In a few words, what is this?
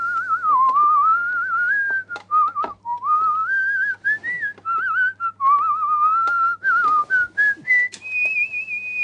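whistling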